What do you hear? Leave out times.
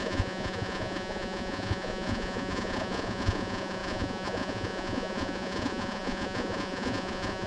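Carrier Infinity Series outdoor air-conditioner condensing unit running steadily: condenser fan and compressor making an even whoosh with a faint steady whine. It is running with its R-410A charge at about 11 to 12 degrees subcooling, the target for a correct charge.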